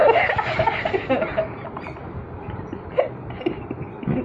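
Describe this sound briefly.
Children's laughter.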